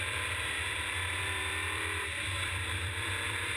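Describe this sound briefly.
Open-wheel hill-climb race car's engine under hard acceleration, rising and falling in pitch through the gears. A heavy steady rumble of wind on the car-mounted camera's microphone runs underneath it.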